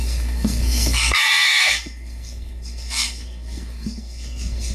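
Baby eclectus parrot squawking once, a loud harsh call of about half a second about one and a half seconds in, then a fainter short call a few seconds in, while it is hand-fed formula from a syringe.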